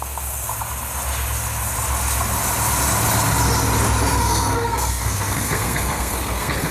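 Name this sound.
diesel train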